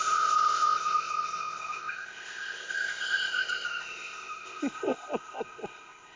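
Brushless electric motor and propeller of a fast 3D-printed RC flying wing under power, a high steady whine whose pitch rises and falls as the wing flies and drops away about six seconds in. Around five seconds there is a quick run of five short sweeping sounds.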